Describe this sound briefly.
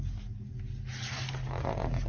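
A page of a hardcover picture book being turned and smoothed flat by a gloved hand.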